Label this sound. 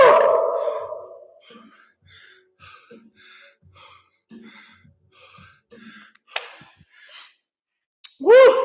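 man's voice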